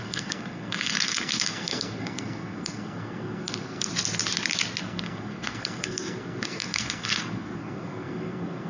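Clear plastic packaging sleeves crinkling as hands pick up and handle packaged acrylic phone grips. The crinkling comes in three short spells: about a second in, around four to five seconds, and near seven seconds.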